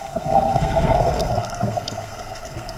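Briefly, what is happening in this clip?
Underwater sound through an action-camera housing.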